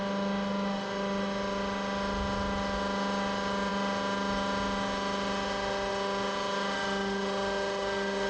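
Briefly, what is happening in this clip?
Electric diesel transfer pump running steadily with an even hum, pumping fuel through a metered nozzle into the generator's tank on a slow fill.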